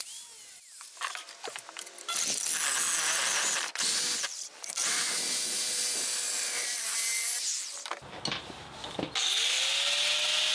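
Reciprocating saw cutting through a 3/16-inch-thick metal bracket clamped in a bench vise, in several stretches with short breaks between. About nine and a half seconds in, the saw spins up with a rising pitch into its loudest stretch of cutting.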